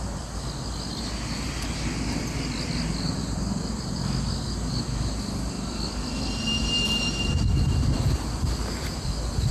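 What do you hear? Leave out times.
Insects chirping steadily in an outdoor garden, a continuous high-pitched trill with a few short higher chirps.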